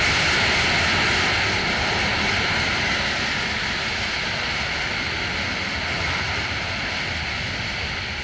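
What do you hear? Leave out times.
The four Pratt & Whitney F117 turbofans of a Boeing C-17 Globemaster III running loud on the landing roll under reverse thrust.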